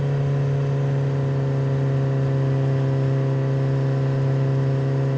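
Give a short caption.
Motorcycle engine running at a steady, even note, as when cruising.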